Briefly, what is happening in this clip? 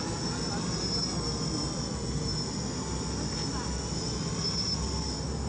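Baby Widow Maker quadcopter's brushless motors and propellers buzzing steadily in flight, with a high, steady whine over it.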